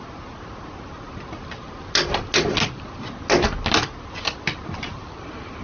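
A quick burst of about ten sharp taps and clicks in two clusters near the middle, with a few fainter ones trailing off, over faint steady room noise.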